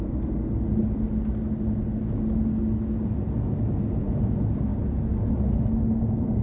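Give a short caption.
Car driving at speed on a highway.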